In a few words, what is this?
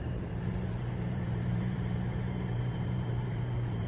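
truck engine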